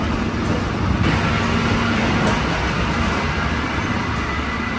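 Steady low rumble of indoor building background noise, with the hum of a moving escalator through the first half that fades about halfway through.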